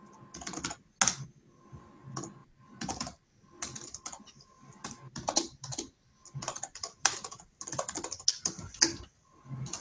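Computer keyboard typing: faint keystrokes in quick, irregular bursts with short pauses between them.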